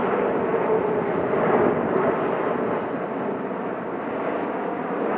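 Steady rushing jet noise from the Boeing 777X's two GE9X turbofan engines in a steep climb, easing off slightly over the second half.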